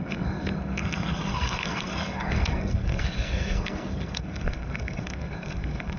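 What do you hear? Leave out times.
A baitcasting reel casting and retrieving a frog lure.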